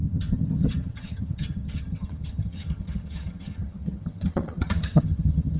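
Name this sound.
electric ratchet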